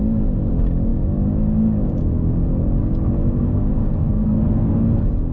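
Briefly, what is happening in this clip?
Audi RS3's turbocharged five-cylinder engine under full-throttle acceleration, heard from inside the cabin. It pulls up through the gears of its dual-clutch gearbox.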